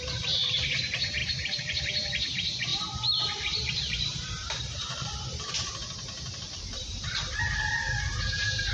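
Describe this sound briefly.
Birds chirping and calling, with short high chirps and quick runs of falling notes, over a steady low rumble.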